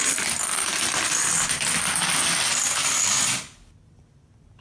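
A long chain of dominoes toppling one after another on a wooden floor, a rapid continuous clatter of small clicks. It stops abruptly after about three and a half seconds, when the last one falls.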